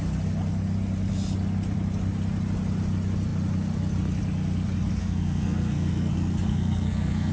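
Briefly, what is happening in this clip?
Vintage flatfender Jeep engine running steadily.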